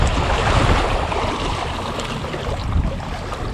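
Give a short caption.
Sea waves washing and splashing against shoreline rocks.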